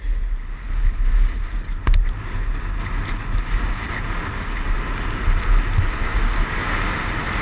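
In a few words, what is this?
wind noise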